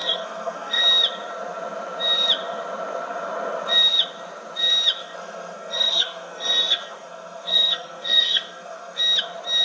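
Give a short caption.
Mustached bat echolocation calls played back slowed down from tape.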